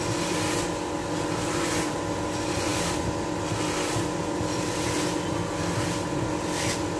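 Dry vermicelli crushed and rubbed between the hands in a glass bowl: a dry rustling crunch that swells about once a second with each squeeze. Under it runs a steady mechanical hum.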